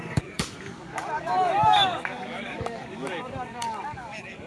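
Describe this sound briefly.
Volleyball players and spectators shouting and calling out over one another. A few sharp smacks come through, typical of hands striking the ball.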